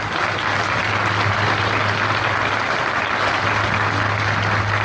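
Audience applauding: dense, steady clapping from a crowd, with a faint low hum underneath.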